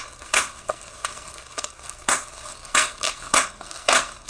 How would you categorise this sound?
Sound effects > Objects / House appliances